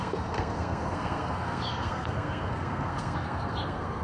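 Steady low background rumble with a few faint, short high chirps, like small birds.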